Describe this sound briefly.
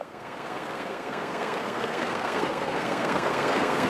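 Flowing river water: a faint, even rushing that fades in from silence and grows steadily louder.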